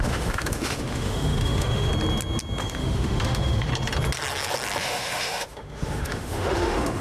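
Cordless drill driving screws into a metal timer box: the motor whines for a few seconds, with clicks and rattles from handling the drill and box, over a steady low rumble.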